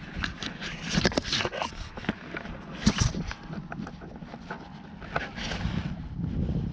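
Rustling, scraping and irregular knocks of a skydiving harness and jumpsuit being moved about close to the microphone after landing, with one sharper knock a little before three seconds in.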